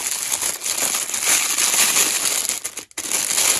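Clear plastic wrapping bag crinkling as it is handled and pulled off a small metal unit, with one brief pause a little after two and a half seconds in.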